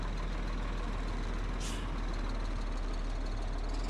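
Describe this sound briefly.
Peterbilt 340 dump truck's diesel engine idling steadily.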